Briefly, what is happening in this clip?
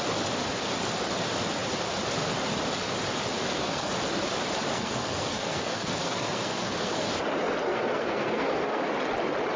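Small rocky stream rushing steadily over rapids and stones.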